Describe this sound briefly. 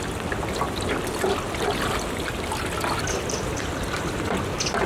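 Water trickling and splashing as fish are washed and gutted by hand in a metal tray.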